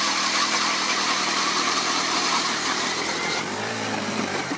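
Gas-powered ice auger engine running hard and steady, with loud mechanical noise; about three and a half seconds in, its pitch rises and falls.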